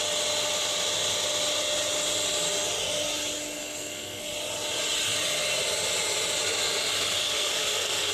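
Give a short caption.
CNC wood router spindle cutting into a wood board, a steady high-pitched whine over the cutting noise.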